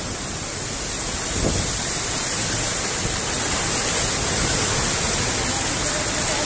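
Heavy rain and strong storm wind: a steady rushing noise that grows a little louder about one and a half seconds in.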